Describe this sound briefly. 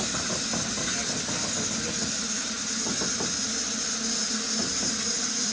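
Steady steam hissing from the Ffestiniog Railway double Fairlie locomotive Merddin Emrys, with a faint low hum and a few light clicks.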